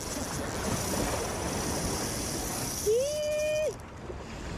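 Shimano Stradic 1000 spinning reel whirring with a fine high buzz as line runs through it during the fight with a bonito, stopping about four seconds in, over steady surf and wind. About three seconds in a short voice-like note rises, holds briefly and drops; it is the loudest sound.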